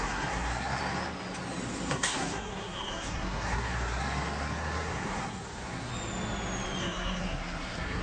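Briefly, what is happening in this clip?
Pegaso Cabezón truck's diesel engine running.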